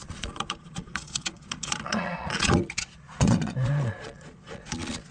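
Metal hand tools clinking and knocking in a run of irregular sharp clicks, as channel-lock pliers are handled to grip a tub drain's slip nut.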